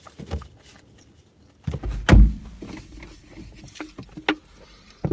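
A single dull thump inside a car cabin about halfway through, followed by faint small clicks and rustles.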